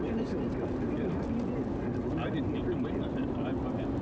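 Steady road noise inside a car driving on a rain-soaked highway, tyres running on wet pavement, with indistinct talking over it.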